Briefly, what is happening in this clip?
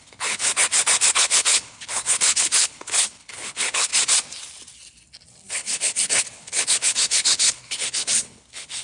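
Hand nail file rasping back and forth over acrylic powder nails, shaping long stiletto tips.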